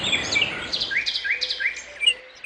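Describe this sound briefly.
Many small birds chirping and trilling continuously.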